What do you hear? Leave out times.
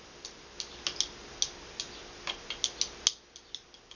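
Plastic stirrer tapping and clicking against the sides of a plastic measuring cup as liquid is stirred.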